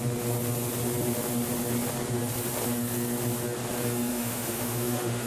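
Morantz M-115 "Mighty One" ultrasonic parts-cleaning tank running: a steady buzzing hum with a hiss over it as the cleaning solution cavitates and churns around a submerged lawnmower engine.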